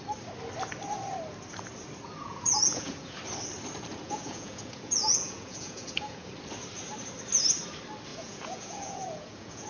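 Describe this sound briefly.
Outdoor birdsong, fairly quiet.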